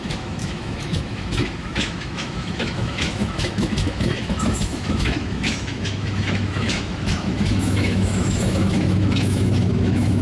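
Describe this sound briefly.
Passenger train coaches rolling past, their wheels clicking over the rail joints in a quick irregular rhythm.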